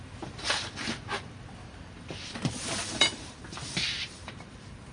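A long steel ruler and a clear plastic grid ruler handled on pattern paper: short rustling and sliding noises, with one sharp metallic clink that rings briefly a little past three seconds in as the steel ruler is set down.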